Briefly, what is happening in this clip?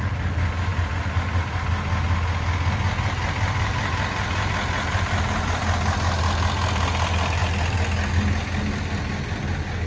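Tractor engines running at low speed as a line of tractors passes slowly, one after another, with a steady low hum.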